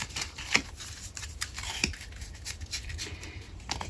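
Oracle cards handled and fanned out by hand: a few soft scattered clicks and slides of card edges against each other.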